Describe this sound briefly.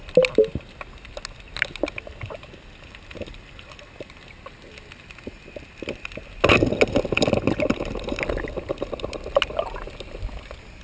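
Water sloshing and gurgling, with a few short, louder splashes.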